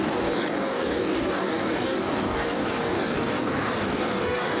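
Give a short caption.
Four GEnx-2B67 turbofans of a Boeing 747-8F running at taxi power, a loud, steady rushing whine.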